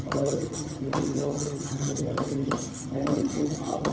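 A stylus writing on the glass of an interactive whiteboard screen: light scratchy pen strokes with several sharp taps of the tip as words are written.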